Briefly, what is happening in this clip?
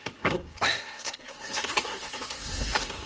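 Car door handled and shut with sharp clunks as someone climbs into the driver's seat.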